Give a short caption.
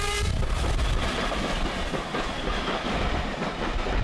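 Steam train approaching, its running noise growing steadily louder.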